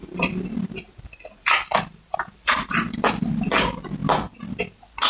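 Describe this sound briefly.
Close-miked eating of crispy fried chicken.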